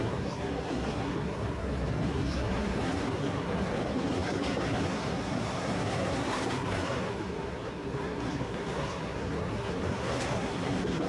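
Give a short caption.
Freight train cars rolling past: a steady rumble of wheels on rail.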